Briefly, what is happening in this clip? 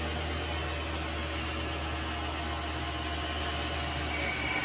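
Vevor MX400 mini lathe switched on, its spindle running with a steady hum.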